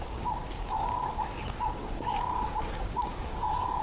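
African wild dogs twittering: high, bird-like chirping calls, two or three a second, some clipped short and some drawn out.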